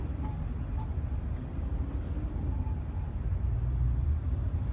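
Steady low rumble of vehicle noise, with a few faint clicks.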